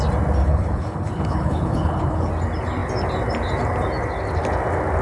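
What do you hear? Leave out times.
Outdoor ambience: a steady rushing noise with faint bird chirps over it.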